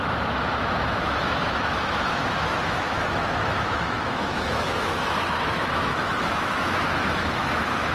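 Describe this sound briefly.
Diesel shunting locomotive running as it moves along the track.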